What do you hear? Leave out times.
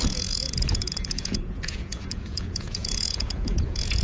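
Spinning reel being cranked to wind in a hooked salmon, its gears giving a fast mechanical clicking.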